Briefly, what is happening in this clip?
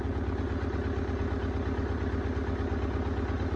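The 220 cubic inch four-cylinder diesel engine of a 1960 Fordson Super Major tractor running steadily.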